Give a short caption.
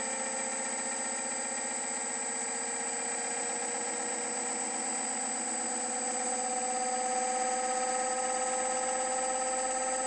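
3D-printed generator test rig running: a motor spins the rotor inside its solid PLA housing, giving a steady whine that slowly rises in pitch as the speed and output voltage build, over a constant high whistle.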